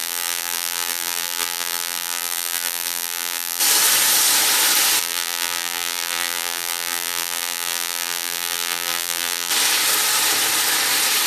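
Lamb chops sizzling in a hot frying pan: a steady, even hiss of frying fat.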